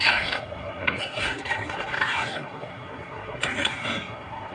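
Metal ladle stirring thin curry in a stainless steel pan, scraping against the pan in two bursts, then a sharp metal knock with a short ring about three and a half seconds in.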